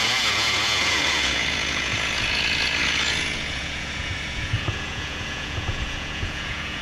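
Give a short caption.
Stihl chainsaw engine running at idle.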